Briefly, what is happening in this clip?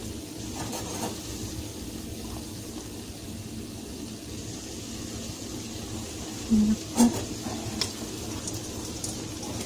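Odading dough pieces deep-frying in oil in a stainless steel pan, with a steady sizzle.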